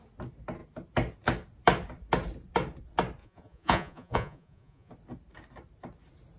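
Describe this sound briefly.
Sharp plastic clicks and snaps from a laptop's bottom panel being worked loose from its clips.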